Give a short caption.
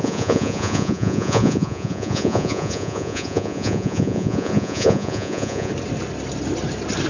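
Wind rumbling on the microphone aboard a small boat at sea, with the sea washing past and scattered small knocks and clicks.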